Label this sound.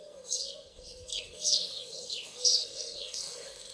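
bird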